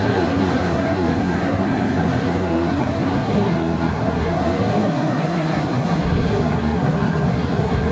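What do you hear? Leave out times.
A single Rolls-Royce Griffon V12 piston engine (number 3) of an Avro Shackleton MR3 running with its contra-rotating propellers, just after a cold start.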